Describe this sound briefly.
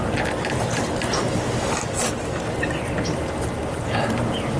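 Cats eating dry food from dishes on a wooden porch: scattered small crunches and clicks over a steady hiss.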